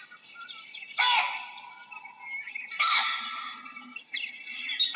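Baboon giving three loud, harsh calls about two seconds apart, with faint chirps in between.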